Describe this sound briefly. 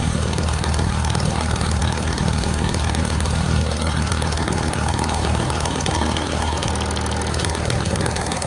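Audi 3.0 TDI V6 diesel engine (code DDV, 210 kW) idling steadily, making the engine noise the workshop traces to excess play between the camshaft sprockets.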